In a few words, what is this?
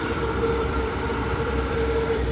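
combine harvester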